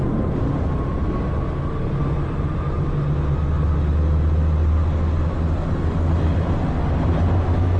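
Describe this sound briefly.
Istanbul M1 metro train pulling away and accelerating, heard from inside the passenger car.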